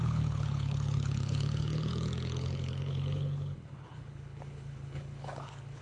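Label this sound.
car engine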